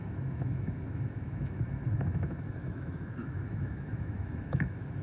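Steady low rumble of a moving car's engine and tyres, heard from inside the car, with one short click near the end.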